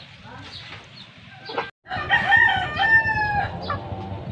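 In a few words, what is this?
rooster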